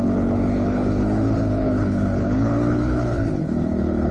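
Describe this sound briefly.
Dirt bike engine running hard through sand, close to the mic, its revs rising and falling again and again with the throttle.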